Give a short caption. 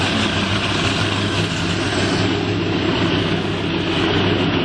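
Outerlimits performance powerboat's inboard engines idling steadily through their stern exhausts.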